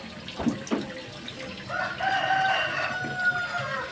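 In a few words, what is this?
rooster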